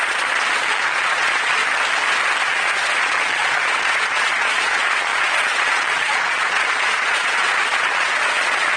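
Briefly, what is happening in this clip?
Live theatre audience applauding, a long steady round of clapping that holds at an even level throughout.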